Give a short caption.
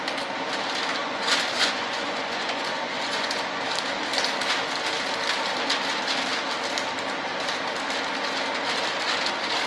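Plastic vacuum bag crinkling and crackling as hands press and smooth it down over a composite layup, over a steady hiss.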